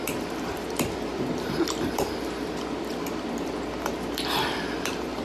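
Close-miked chewing of spaghetti, with wet squishing mouth sounds, and scattered light clicks of a metal fork against a glass bowl.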